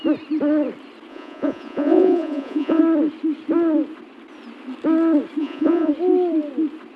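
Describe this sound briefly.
Owl hooting.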